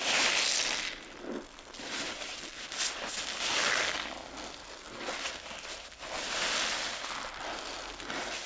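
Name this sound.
sponge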